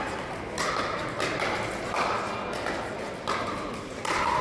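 Pickleball paddles hitting a plastic ball in an irregular run of sharp pops, about two a second, each ringing briefly in the echo of a large hall.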